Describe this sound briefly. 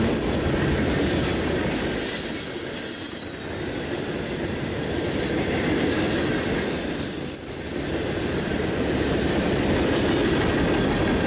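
Freight train cars rolling past close by, steel wheels running on the rails with a steady high squeal over the rumble.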